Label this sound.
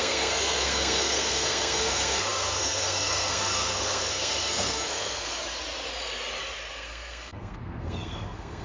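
circular saw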